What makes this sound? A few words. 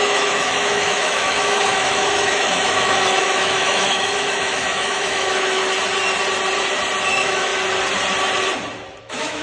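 electric winch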